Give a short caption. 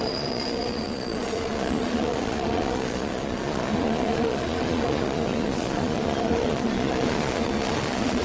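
Freight train of loaded autorack cars passing at speed close by: the steady, loud rumble and rattle of steel wheels on the rails.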